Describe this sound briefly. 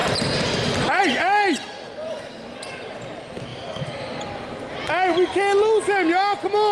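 Indoor basketball game on a hardwood court.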